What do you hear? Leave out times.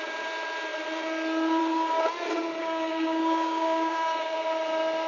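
Handheld electric stick blender running steadily in a large stainless steel pot, puréeing cooked onions, tomatoes and vegetables into a curry base gravy.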